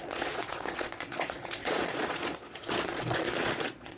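Crinkling and rustling of a plastic Cheetos bag being handled and opened, loudest about two seconds in.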